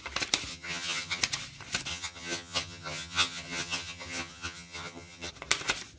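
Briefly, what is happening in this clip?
Paper banknotes being handled, rustling and crinkling in a dense, irregular run of crisp crackles and snaps.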